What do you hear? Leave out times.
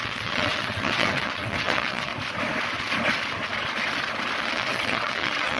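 Express train running at speed across a steel truss bridge: a steady rush of wheel and track noise with light rattles, mixed with wind on the microphone.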